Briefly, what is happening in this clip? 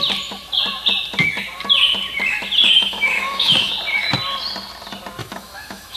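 Birds peeping: many short, high, falling chirps that overlap and repeat throughout, with scattered sharp knocks and clatter, which are the loudest sounds.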